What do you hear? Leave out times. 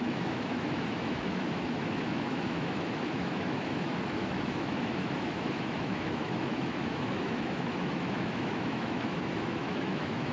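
A small creek cascading over smooth rocks: a steady, unbroken rush of running water.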